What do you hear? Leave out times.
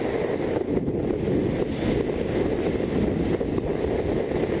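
BMW K1600GT motorcycle cruising steadily on a road, heard from a camera on the bike: a constant rush of wind and road noise with the six-cylinder engine running at an even speed.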